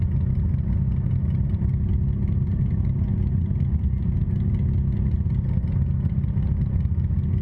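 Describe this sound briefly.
Demolition derby car's engine running steadily and loudly, its sound sitting low in pitch.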